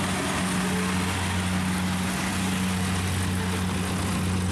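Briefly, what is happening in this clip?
Kubota DC70 combine harvester's diesel engine running steadily under load while it cuts rice.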